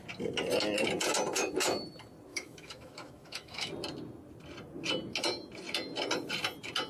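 Hand ratchet wrench clicking in several short runs of quick strokes, tightening the bolts on a steel frame horn.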